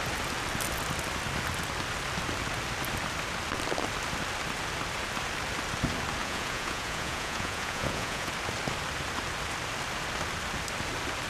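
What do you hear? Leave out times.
Steady rain falling, with a few louder single drips striking close by.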